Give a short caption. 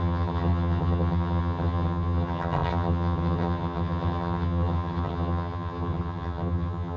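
Car driving in the rain, heard from inside the cabin.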